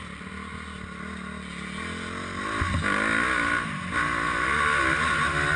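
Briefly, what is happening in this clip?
Honda CRF250R's single-cylinder four-stroke engine revving hard, its pitch rising and falling over and over as the rider accelerates and backs off.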